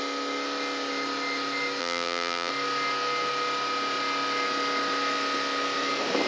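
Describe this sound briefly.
Wise travel lift (mobile boat hoist) running steadily as it drives slowly with a yacht slung beneath it, an even engine drone with a thin whine over it that grows slowly louder as it comes closer.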